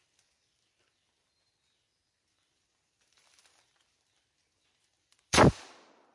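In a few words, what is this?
gunshot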